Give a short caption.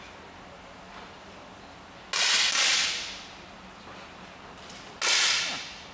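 Four 10 m air pistol shots from different shooters in the final, each a sharp pop with a short echoing decay.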